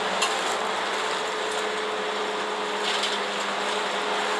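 Isuzu city bus running at a steady speed, heard from inside the cabin: a constant engine hum with two level tones under tyre and road noise.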